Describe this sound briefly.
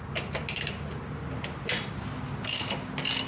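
Ratchet wrench clicking as the oil filter housing cap is tightened: a few scattered clicks.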